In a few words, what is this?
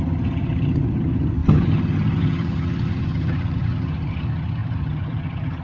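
baseball bat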